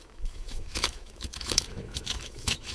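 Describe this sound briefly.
Small hand tool scraping and crunching through loose, gritty privy soil: a rapid, irregular run of short scrapes and clicks as dirt is raked away from buried bottles.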